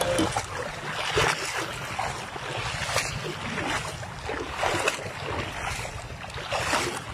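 Water splashing as people wade through a shallow river, in uneven splashes every half second or so, with wind buffeting the microphone.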